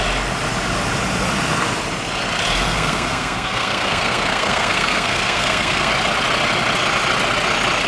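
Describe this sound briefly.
Diesel engine of a Mercedes-Benz Atego fire engine running at low speed as it manoeuvres, without siren, over street traffic noise.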